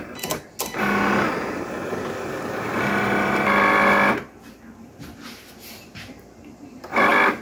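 Cricut Explore Air 2 cutting machine running its poster-board cut: a steady motor whir, changing pitch in steps as the carriage and mat move. It falls quiet about four seconds in, then gives a short whir near the end.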